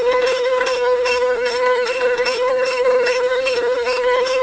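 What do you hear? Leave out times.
FPV quadcopter's four Emax 2807 1300kv brushless motors and propellers whining at a steady pitch in cruising flight, heard from the onboard camera.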